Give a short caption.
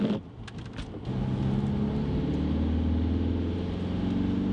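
Audi A4 engine heard from inside the cabin while driving.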